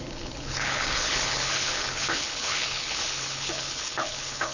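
Raw ground beef sizzling loudly on a hot carbon-steel Skottle disc with butter-fried onions, the sizzle surging up about a second in as the meat takes the heat. A metal spatula scrapes and clinks against the steel a few times in the second half.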